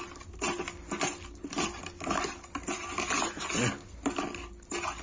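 Wet squelching and slapping of raw marinated chicken pieces squeezed and turned by hand against a stainless steel bowl, about two strokes a second.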